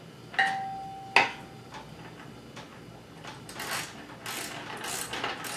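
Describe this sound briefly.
Hand ratchet clicking in quick, even strokes as a bolt is turned, in two long runs with a short pause between.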